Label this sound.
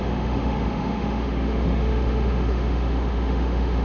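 combine harvester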